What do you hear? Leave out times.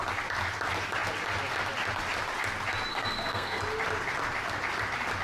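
Audience applauding: a steady patter of many hands clapping that begins at once and keeps on.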